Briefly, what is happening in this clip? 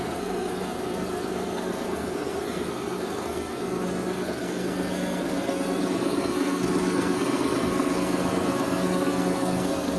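Suzuki K6A 660cc three-cylinder engine idling steadily, just started after the car stood for three days. It runs smoothly with no vibration, which the owner counts as a successful vibration test.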